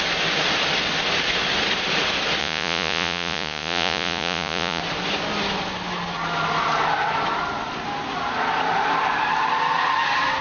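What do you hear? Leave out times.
Inside the cabin of a Lexus IS300 race car: the 3.0-litre inline-six runs hard under load over heavy road and wind noise, its note falling and rising.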